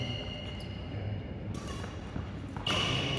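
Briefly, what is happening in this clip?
Sports shoes squeak briefly on the court floor.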